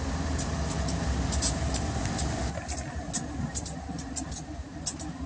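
Union Pacific diesel locomotives passing close by at the head of a freight train, their engines giving a steady deep rumble. Short, sharp high clicks and squeaks keep coming through it.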